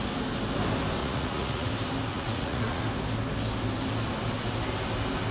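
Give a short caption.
Steady shop-floor noise in a robotic welding area: a constant low hum under a dense, even wash of machinery noise, with a few faint ticks.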